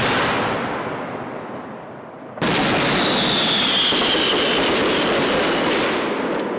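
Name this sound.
fireworks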